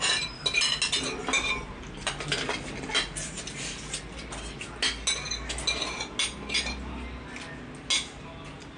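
Spoons and dishes clinking and knocking irregularly as people eat.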